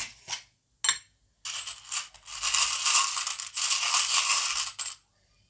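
A round tin of small metal charms being rattled: a few light clicks, then two long spells of dense clinking and jingling with a short break between, ending with a single click.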